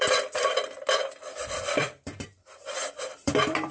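Crisp deep-fried semolina snacks being stirred and handled, rustling and scraping against each other in irregular crunchy bursts. Their dry crackle is the sign that they have fried crisp.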